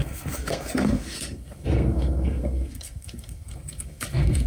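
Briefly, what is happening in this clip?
Typing on a low-profile computer keyboard.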